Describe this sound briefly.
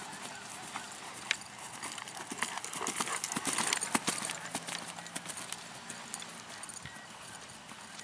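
Hoofbeats of a horse cantering on grass, a scatter of dull knocks.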